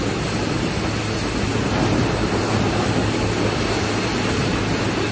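Paper cup forming machine running: a steady mechanical din with a constant low hum.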